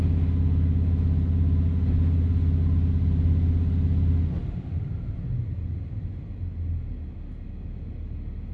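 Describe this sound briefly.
Heard from inside a KiHa 40 diesel railcar: the diesel engine runs steadily under power with a deep, even hum.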